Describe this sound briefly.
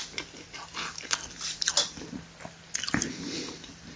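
Close-up eating sounds: a fork picking at oven chips and spaghetti on a plate and chewing, heard as scattered soft clicks and crunches.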